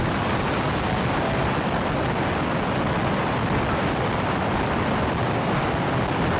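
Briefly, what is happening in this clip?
Steady rush of wind over the microphone of a motorcycle riding at speed, with engine and tyre noise blended in and no distinct engine note.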